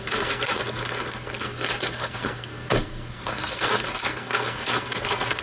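Plastic marker pens and a ballpoint pen clicking and clattering as they are set down one after another on a planner page on a desk, with one sharp click about two and a half seconds in.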